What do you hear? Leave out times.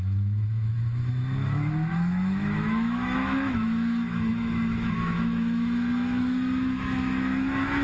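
Kawasaki ZX-10R's inline-four engine under hard acceleration, heard from the rider's seat.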